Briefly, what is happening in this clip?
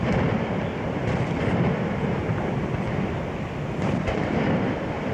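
Fireworks display with shells bursting in quick succession, many sharp bangs over a steady, loud wash of noise.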